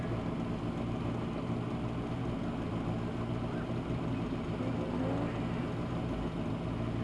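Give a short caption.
Mini stock race car engine idling steadily at a standstill.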